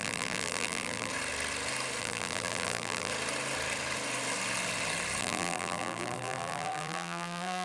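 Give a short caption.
Chrysler Hemi V8 engine driving an air raid siren runs steadily.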